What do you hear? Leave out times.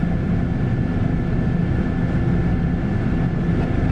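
Scania K280UB bus heard from on board under way, its 9.3-litre five-cylinder Scania diesel and ZF Ecomat six-speed automatic running steadily, with a steady high whine.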